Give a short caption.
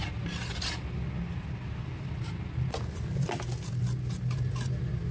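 Steel trowel scraping and tapping wet cement mortar along the rim of a cement planter.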